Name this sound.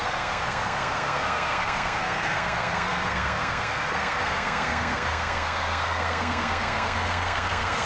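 ambient noise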